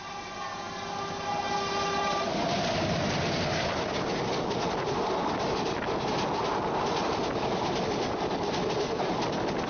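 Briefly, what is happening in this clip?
Mangala Express locomotive's horn held as it approaches.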